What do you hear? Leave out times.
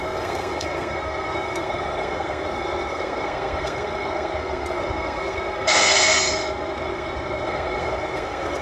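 Tamiya Scania 770S model truck's sound unit playing a steady simulated V8 idle through its small speaker.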